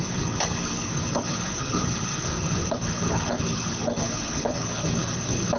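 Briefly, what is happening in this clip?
Butcher's knife striking a wooden log chopping block as beef is cut.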